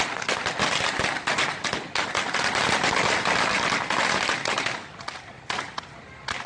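A string of firecrackers going off on the road: dozens of sharp bangs in rapid, crackling succession. The bangs thin out about two-thirds of the way through, with a few last ones near the end.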